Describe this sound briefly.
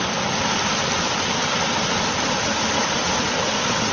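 Water rushing steadily over a small weir into a narrow irrigation ditch, a constant, even splashing roar.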